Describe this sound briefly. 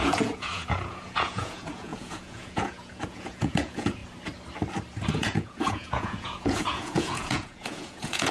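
A pet dog close to the microphone, with sharp rips, scrapes and knocks as a cardboard shipping box's tape is slit and its flaps are pulled open onto packing paper.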